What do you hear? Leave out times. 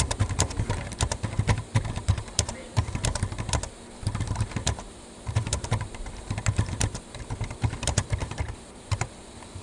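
Typing on a computer keyboard.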